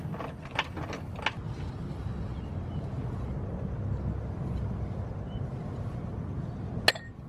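A few light metallic clinks, then a steady low rumble as a Dayton wire wheel is spun by hand on its hub while its knock-off spinner is backed off, ending with one sharp click.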